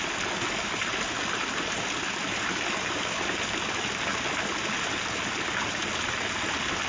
Von-der-Schulenburg-Park, Berlin, Deutschland - Märchenbrunnen
Märchenbrunnen (fairy tale fountain) at Von-der-Schulenburg-Park, Neukölln, Berlin
Berlin, Germany